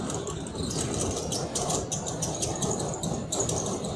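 A wax-canvas balcony rain guard being hauled up by its cord: irregular rustling of the canvas rolling up, with quick small clicks and short high squeaks from the cord running through its fittings.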